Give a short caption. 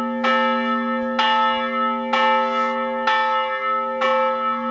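The church's large bell ringing the noon bell: a steady, even rhythm of clapper strokes, each stroke ringing on into the next over a deep sustained hum.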